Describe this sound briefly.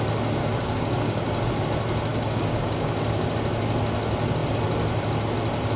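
A steady low machine hum, unchanging throughout, with a constant low drone and a faint even hiss above it.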